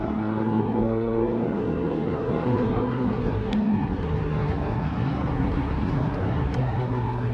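Supercharged 4.0 straight-six of a 1995 Jaguar XJR (X300) through a stainless steel sport exhaust, heard from inside the cabin while driving. It pulls with revs slowly rising for about four seconds, then the revs drop and it runs steadily at lower revs.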